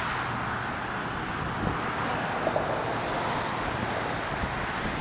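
Steady hiss of road traffic, with wind buffeting the microphone.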